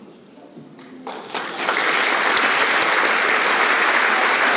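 Large theatre audience applauding: the clapping starts about a second in, swells quickly and then holds full and steady.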